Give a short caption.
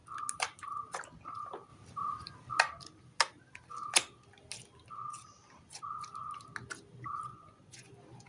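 Slime being kneaded and squeezed by hand, giving irregular sticky clicks and small pops as air pockets burst.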